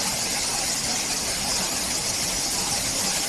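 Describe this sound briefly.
Steady rushing hiss of a tall man-made waterfall.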